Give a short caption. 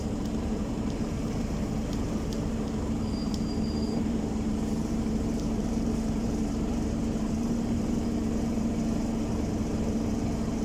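Scania OmniCity 12 diesel city bus heard from inside the cabin: the engine's rumble with a steady whine over it, which the title puts down to the loud cooling fan.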